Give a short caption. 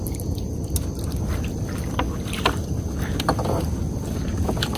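Wet trammel net being hauled by hand over the gunwale of a small wooden boat: scattered rustles, drips and small taps of net and gloves against the hull, over a steady low rumble.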